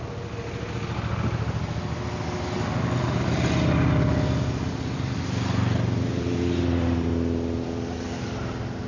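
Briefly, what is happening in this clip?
Motorcycles riding past one after another in a long column, each engine swelling and fading as it goes by. Short horn beeps sound in small bursts.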